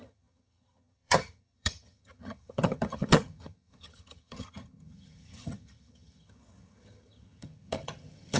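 A string of sharp clicks and knocks, with a quick cluster about two and a half seconds in and a louder knock near the end: tool cases being opened and handled and tools set down in a toolbox drawer.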